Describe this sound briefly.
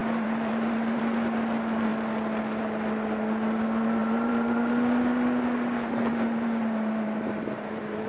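Kawasaki ZX-10R inline-four engine at steady cruising revs over a constant rush of wind.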